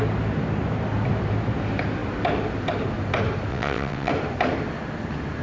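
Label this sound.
knocking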